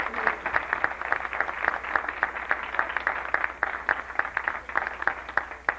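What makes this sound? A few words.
applause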